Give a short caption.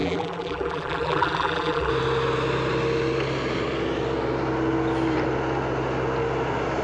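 Diesel engine of a JCB JS81 crawler excavator running steadily under digging load, a constant hum with a higher tone that fades in and out as the hydraulics work.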